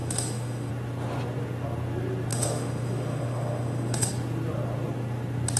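Four faint computer mouse clicks, spaced a second and a half to two seconds apart, over near-silent room tone with a low steady hum.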